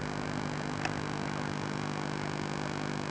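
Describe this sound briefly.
A steady low hum of several even tones over a constant hiss, with no events.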